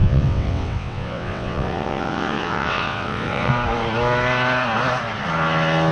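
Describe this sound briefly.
Two-stroke scooter engines of racing sidecar outfits running hard uphill.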